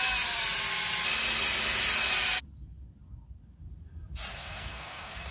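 Aerosol brake cleaner hissing out of the can through its straw in bursts: one long spray of about two and a half seconds, then after a pause of nearly two seconds a shorter spray, and another starting near the end. The bursts are cleaning out the rear hub bore before the new hub is fitted.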